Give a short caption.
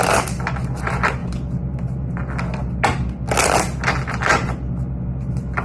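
A tarot deck being shuffled by hand, overhand: spells of quick card slaps and rustles with short pauses between them, over a low steady hum.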